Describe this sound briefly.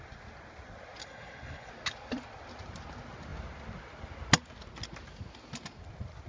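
Stunt scooter rolling on a concrete skatepark with several sharp clacks of the scooter striking the ground.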